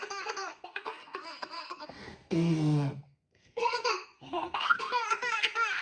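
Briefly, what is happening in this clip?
Young children laughing and babbling in high-pitched bursts, with a few short, lower adult voice sounds in between.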